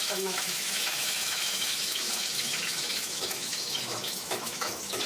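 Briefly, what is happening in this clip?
Garlic and fenugreek seeds sizzling steadily as they fry in hot fat in a small pan on a gas burner: the tempering stage of making kadhi.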